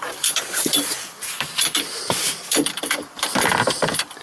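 Metal spanner clicking and clinking on a nut and bolt as an aluminium solar-panel mounting bracket is tightened down. The clicks are irregular, with a louder rattle about three and a half seconds in.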